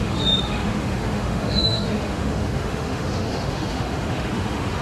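Common hill myna calling: two short, clear, slightly falling whistles, then a quick run of short downward-sweeping notes, over steady low-pitched background noise.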